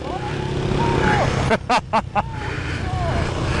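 Honda CB300F Twister's single-cylinder engine running at road speed while the bike eases off, with wind rushing over the microphone.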